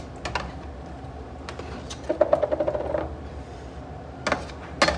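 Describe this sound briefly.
Cake-icing tools clinking and knocking against the metal turntable and cake board while whipped-cream icing is smoothed.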